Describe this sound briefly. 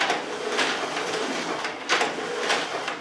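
Automatic document feeders of two office copiers drawing sheets through for double-sided scanning, one reversing each page to scan its back and the other scanning both sides in a single pass.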